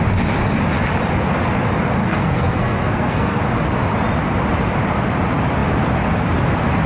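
Steady low rumble of city traffic, an even wash of vehicle noise with no single event standing out.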